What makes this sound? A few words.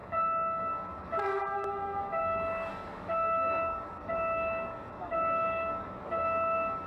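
crossing alarm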